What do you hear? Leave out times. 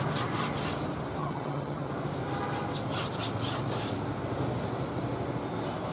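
Wet rubbing and scraping of raw bull stomach coated in red paste, worked by hand and cleaver on a wooden chopping block, in three runs of quick strokes.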